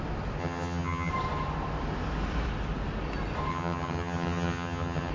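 Steady city street ambience: a continuous low rumble of traffic.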